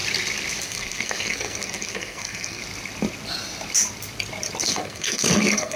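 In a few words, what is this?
liquid pouring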